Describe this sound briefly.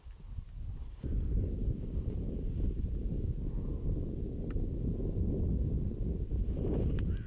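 Wind buffeting the microphone in gusts.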